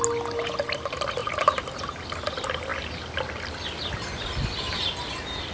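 Tea trickling into a ceramic mug, with light clinks of a spoon against the mug. Small birds chirp in the second half.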